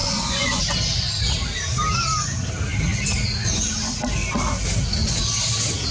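Forest ambience: birds chirping and calling now and then over a steady high hiss and a low rumble, with two sharp clicks about four seconds in.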